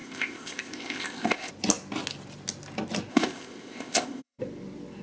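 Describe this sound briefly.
Clear glitter slime being squished and stretched in a plastic bowl, giving irregular wet clicks and pops.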